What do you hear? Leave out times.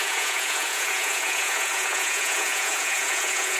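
Tuna steaks sizzling steadily as they fry in hot oil in a frying pan, with a few faint clicks.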